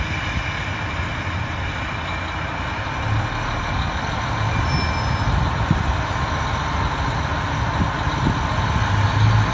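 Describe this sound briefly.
Diesel railcar engine throttling up as the train pulls away from the platform.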